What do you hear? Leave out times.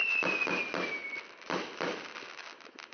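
100-shot 'Colorful World' fireworks cake firing shot after shot.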